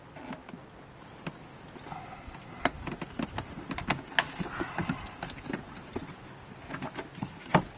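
Plastic windshield washer fluid reservoir being worked up and out of the engine bay: irregular clicks, knocks and scraping of the plastic bottle against the bodywork and wiring, with a sharper knock near the end.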